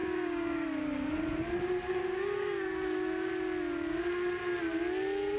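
Quadcopter's electric motors and propellers whining, heard from the drone's own camera: several close pitched tones that dip and rise together as the throttle changes. A low wind rumble on the microphone swells about one and a half seconds in.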